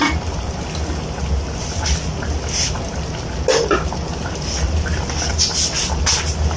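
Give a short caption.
Scattered clinks and knocks of metal cookware, from an aluminium pressure cooker and a steel pot being handled on the stove, over a steady low hum.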